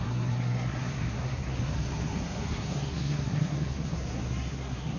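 A motor vehicle's engine running steadily, heard as an even low hum.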